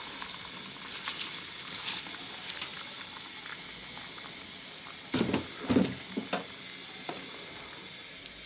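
Chicken stock at a rolling boil, a steady bubbling hiss, as basmati rice is tipped in from a bowl. A few short knocks and scrapes of a spatula against the pan, the loudest around five and a half to six and a half seconds in.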